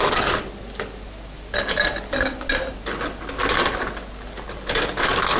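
Ice cubes clattering and clinking as they are scooped from a stainless steel ice bucket and dropped into a highball glass, in about four bursts.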